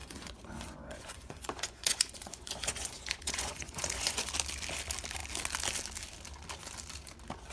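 Plastic wrapping and card packs crinkling and rustling as they are pulled out of an opened baseball-card box, the crackle busiest in the middle and thinning near the end.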